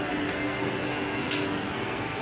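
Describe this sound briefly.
Steady airport-terminal room tone.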